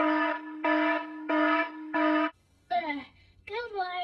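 Alarm clock beeping four times in a steady, buzzy tone, then stopping. About three seconds in, a high voice starts singing with gliding pitch.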